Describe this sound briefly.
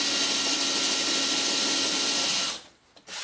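Cordless drill running steadily at full speed as its bit bores down through stacked wooden blocks, with a steady motor whine.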